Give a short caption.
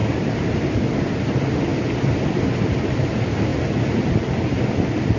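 Shallow rocky stream rushing steadily over stones in small rapids.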